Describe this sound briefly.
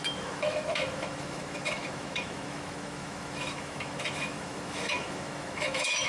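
Scattered metallic clinks and knocks as a slide-hammer bearing puller is worked in a Ford 8.8 rear axle tube to draw out the old axle bearing.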